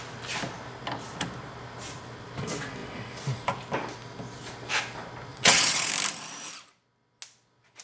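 Metal clinks and taps of a wrench being set on a sway bar link nut, then a short burst of about a second from a cordless Milwaukee impact wrench loosening the nut.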